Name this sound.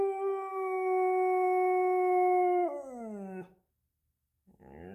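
dog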